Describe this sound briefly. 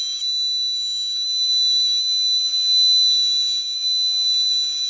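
Table-mounted router spinning a bearing-guided flush-trim bit, cutting a thick pine board to a template: a loud, steady high whine.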